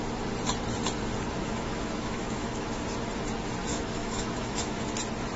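A cat crunching potato crisps: faint, irregular crunches, roughly one or two a second.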